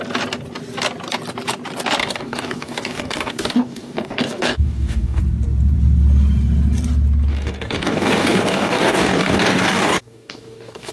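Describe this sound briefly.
Wooden knocks, thuds and scrapes of plywood cabinet boxes being lifted and set onto wooden caster dollies, over a steady low hum.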